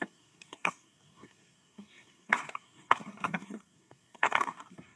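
Coconut shell halves dropped one by one into a gap between stone blocks. They knock and clatter against each other and the stone at irregular intervals.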